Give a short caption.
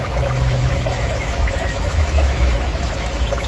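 Steady background hiss like trickling or running water.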